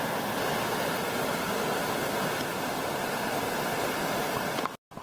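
Flood water from overflowing tanks spilling over a concrete weir edge, a steady rushing that cuts off abruptly about four and a half seconds in.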